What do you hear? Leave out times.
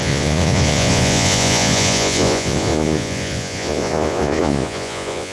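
Storm surf crashing and washing over a rock seawall, with wind buffeting the microphone.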